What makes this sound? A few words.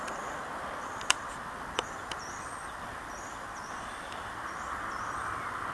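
train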